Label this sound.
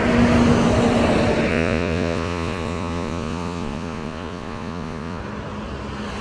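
vehicle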